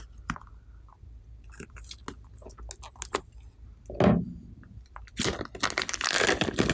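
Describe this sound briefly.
Blue slime squeezed out of a plastic piping bag.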